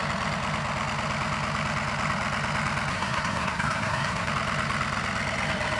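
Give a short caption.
2018 Harley-Davidson Freewheeler trike's Milwaukee-Eight V-twin being started.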